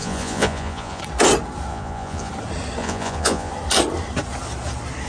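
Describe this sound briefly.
Steel tool-cabinet drawers being slid open and shut: three sharp metallic clunks.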